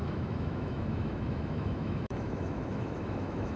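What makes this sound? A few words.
city ambience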